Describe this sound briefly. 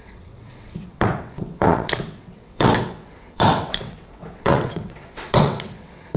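Carving axe chopping into an alder spoon blank held on a wooden chopping stump.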